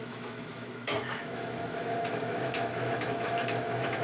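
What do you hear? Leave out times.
Knee of a Wells Index milling machine being raised and lowered with its hand crank: light, irregular metallic ticks and clinks from the crank and elevating screw.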